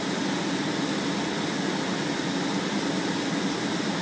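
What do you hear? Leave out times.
A steady mechanical drone with a low hum, even and unchanging throughout.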